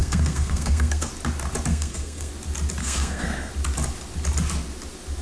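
Typing on a computer keyboard: a run of quick, irregular key clicks over a steady low hum.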